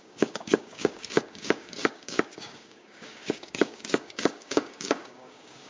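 Kitchen knife chopping onion on a wooden cutting board: sharp knocks of the blade through the onion onto the board, about three a second, in two runs with a short pause around the middle.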